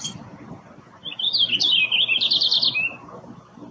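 Male purple finch singing one rich, fast warble of about two seconds that ends in a quick run of repeated notes, after a single short high chirp near the start.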